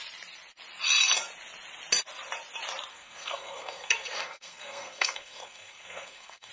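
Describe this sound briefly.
Spatula stirring and scraping chilies and spice paste around a nonstick wok while the oil sizzles, with several louder scraping strokes and one sharp knock of the spatula on the pan.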